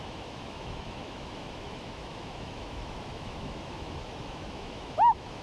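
Steady rush of river water spilling over a low dam and through the rapids below it. About five seconds in, one short, loud, high chirp rises and falls in pitch.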